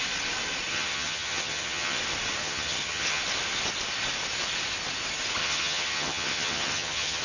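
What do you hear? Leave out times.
Steady hissing machine noise from a laser engraving setup working on acrylic, with air and fume extraction running.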